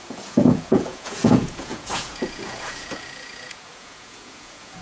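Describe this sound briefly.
A few heavy footsteps thudding on a floor in a small room.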